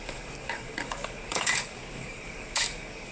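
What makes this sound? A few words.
phone case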